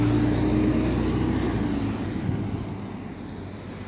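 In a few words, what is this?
bus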